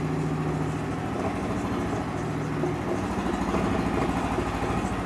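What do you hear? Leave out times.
A steady mechanical hum from a running machine, with a fast low pulsing like an idling engine, under faint marker strokes on a whiteboard.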